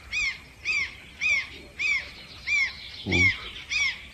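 A bird calling over and over: a short note that rises and falls, repeated evenly about every half second. A brief low, voice-like hum comes about three seconds in.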